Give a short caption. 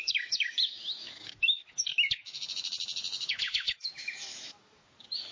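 Several songbirds singing and chirping at once: a dense chorus of quick chirps, whistled glides and trills.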